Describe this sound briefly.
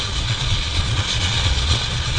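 Reading & Northern steam locomotive 425 running along the track, heard from a camera mounted on the outside of its boiler: a loud, steady running noise with a heavy low rumble and no distinct beat.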